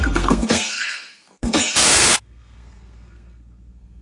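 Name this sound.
flip-top cap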